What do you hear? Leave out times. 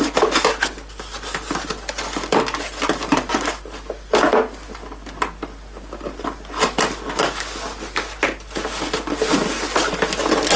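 Small cardboard box being handled and opened by hand.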